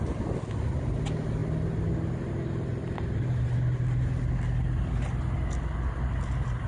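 Cars driving past on a highway: a steady low rumble of engines and tyres.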